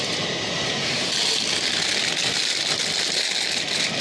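Plastic packaging crinkling and crackling as it is handled and opened, starting suddenly about a third of the way in and going on unevenly.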